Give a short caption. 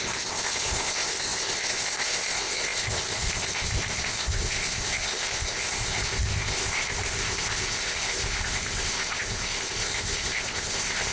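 Stream water rushing steadily, an even hiss without breaks.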